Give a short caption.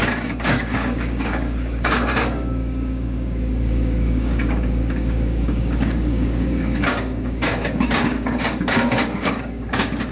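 Hitachi Zaxis 110 excavator's diesel engine running steadily.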